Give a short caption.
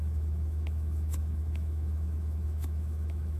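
A steady low hum, with faint, irregular light ticks of a stylus tapping and writing on a tablet's glass screen.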